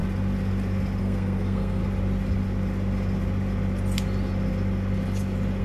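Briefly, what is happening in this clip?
Steady low mechanical hum.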